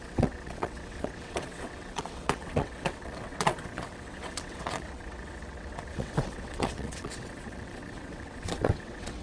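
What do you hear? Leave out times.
Kittens playing and scuffling on a carpet: a run of irregular light clicks and taps, some sharper than others, over a steady faint hum.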